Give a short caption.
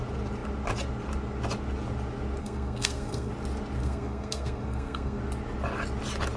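Scattered small crackles and clicks of a crisp roasted seaweed sheet being handled while baked sushi is forked onto it, over a steady low hum.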